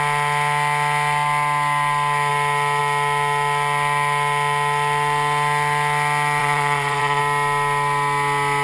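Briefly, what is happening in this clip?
RC model plane's motor and propeller heard up close from on board, running steadily at a constant, whining pitch.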